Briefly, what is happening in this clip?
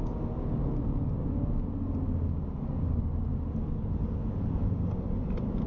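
Supercharged 6.2-litre V8 of a Corvette C7 Z06 with automatic gearbox accelerating hard, its note climbing through two upshifts where the pitch drops sharply.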